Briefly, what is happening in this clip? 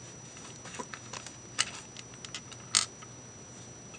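Scattered small clicks and taps of beads and a metal bead rod being handled among plastic bead boxes.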